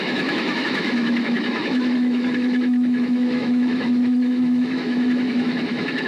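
Fishing cutter's engine running steadily, heard as a constant drone that sets in about a second in and fades near the end, over a steady hiss.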